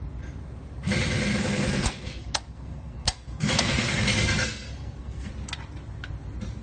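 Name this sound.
air ratchet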